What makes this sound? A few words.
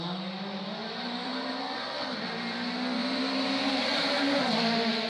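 rally car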